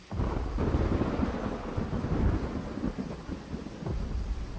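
A thunderclap breaks in suddenly about a third of a second in and rumbles on for about four seconds, fading near the end. Beneath it is the steady noise of heavy rain and running floodwater.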